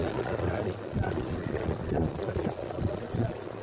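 Several men's voices talking indistinctly, with wind buffeting the microphone as a steady low rumble.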